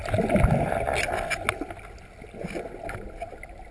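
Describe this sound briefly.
Muffled underwater noise heard through a GoPro's waterproof housing as a free diver swims: a steady rushing bed of water sound.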